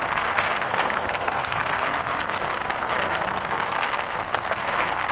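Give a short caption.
Steady rush of wind and wheel-on-rail noise from an express passenger train running at speed, heard from its open door, with wind buffeting the microphone.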